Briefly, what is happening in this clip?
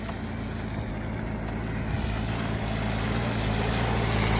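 An engine running with a steady low hum, growing gradually louder.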